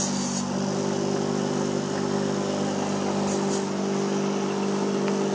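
Electric bench grinder running with a steady motor hum, with short hissing scrapes near the start and about three seconds in.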